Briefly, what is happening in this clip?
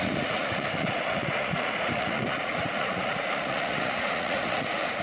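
Side-wheel paddle steamer Leipzig passing close by, its paddle wheels churning the river in a steady wash of water noise. Wind gusts on the microphone throughout.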